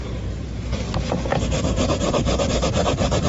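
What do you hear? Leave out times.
Wax crayon rubbing back and forth on paper in quick, continuous strokes while colouring in a drawing.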